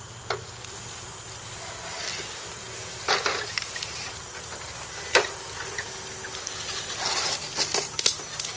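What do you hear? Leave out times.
Scale RC crawler trucks driving over dry leaf litter, the leaves crackling under their tyres, with a few sharp snaps of twigs and a steady low hum underneath.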